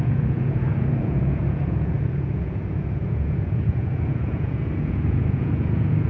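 Steady low rumble of outdoor street noise, motorcycle traffic and wind on a phone microphone.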